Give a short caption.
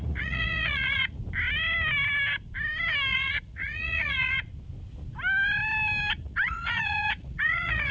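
Predator call blowing a coyote-hunting distress sound.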